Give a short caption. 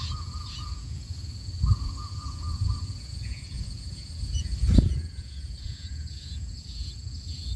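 Steady high drone of crickets and other insects.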